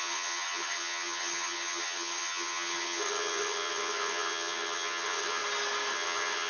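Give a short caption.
Dremel 3000 rotary tool running at a steady high whine, a fine white abrasive stone grinding feather texture into tupelo wood with a soft hiss.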